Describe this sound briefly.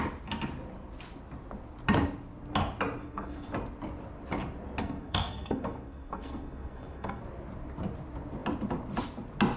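A run of irregular metal clanks, knocks and light rattles as car suspension parts and hand tools are handled and fitted.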